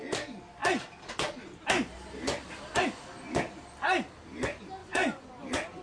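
Wooden mallet pounding green matcha mochi in a wooden mortar, with the dough slapped and turned by hand between blows: a fast, even rhythm of strikes about two a second. Each strike is followed by a short shouted call from the pounders that keeps the rhythm.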